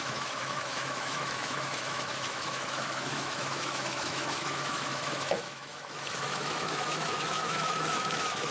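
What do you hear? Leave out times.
A 3D-printed RC snow blower's electric motor and Traxxas-differential gearbox whine steadily while its auger pumps water out through the chute, and the jet gushes and splashes into a plastic tub.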